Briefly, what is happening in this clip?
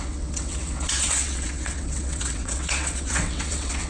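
Protective packaging being pulled and stripped off a new fishing rod: a series of short scratchy rustles and rips.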